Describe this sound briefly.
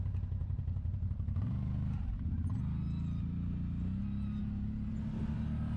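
Quad bike engine running steadily.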